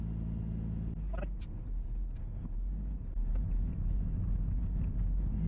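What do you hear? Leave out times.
Diesel engine of a triaxle dump truck running steadily as the truck drives along a dirt track.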